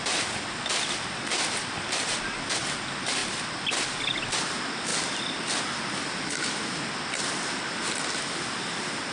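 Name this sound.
machete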